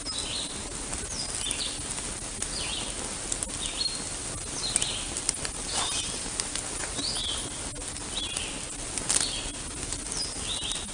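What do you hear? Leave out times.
Wood fire crackling with sharp pops over a soft hiss.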